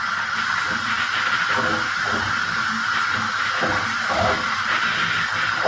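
Bath tap running steadily, water pouring into a filling bathtub, with a few brief louder sounds about halfway through and near the end.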